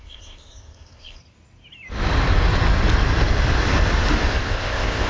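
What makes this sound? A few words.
rooster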